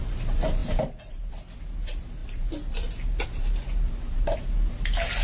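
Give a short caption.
Kitchen clatter: a few scattered knocks and clinks of dishes or utensils.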